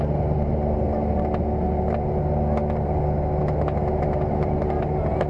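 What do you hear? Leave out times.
Single-engine light aircraft's piston engine and propeller running steadily at low power while taxiing on grass, heard from inside the cockpit.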